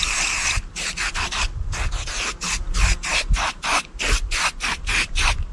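Aerosol insect repellent sprayed from an Insect-Tect can: one continuous hiss of about a second, then a rapid run of short spray bursts, about four a second.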